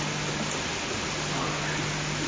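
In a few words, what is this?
recording hiss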